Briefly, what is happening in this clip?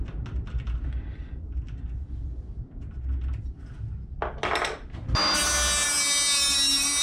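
Ryobi angle grinder cutting through metal wiring channel with a cut-off wheel.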